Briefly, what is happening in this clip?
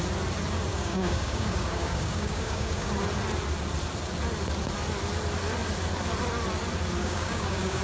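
A crowd of honey bees buzzing steadily at a hive entrance, a hum of many wings with a gently wavering pitch.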